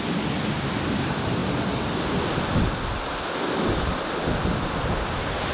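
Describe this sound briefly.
Whitewater rapids rushing loudly around a kayak, heard close up from the boat, with the churning water and spray buffeting the microphone.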